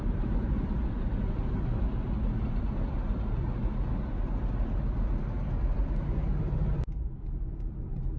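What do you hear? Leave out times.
Road and engine noise inside a car cruising at highway speed, a steady low rumble.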